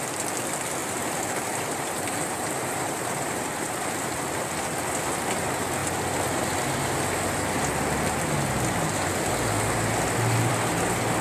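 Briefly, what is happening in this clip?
Heavy rain falling steadily, a dense, even hiss.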